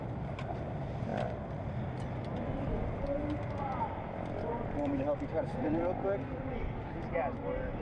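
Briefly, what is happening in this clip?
Indistinct talking over a steady low rumble of motorcycle engines and wind, with scattered clicks.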